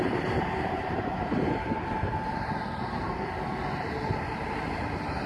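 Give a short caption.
Kobelco SK210LC-10 long-reach excavator running steadily while digging, with a constant engine drone and a steady whine.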